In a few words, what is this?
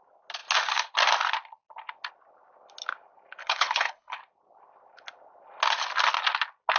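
ice cubes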